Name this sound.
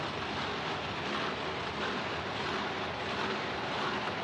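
engine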